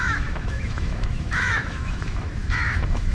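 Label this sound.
bird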